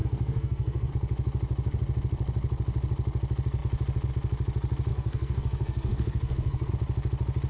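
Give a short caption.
Suzuki Raider R150 Fi motorcycle's single-cylinder four-stroke engine running at a steady speed, with no revving.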